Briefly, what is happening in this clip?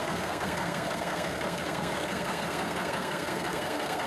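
Six-wheeled trial truck's diesel engine running as the truck works over rough ground.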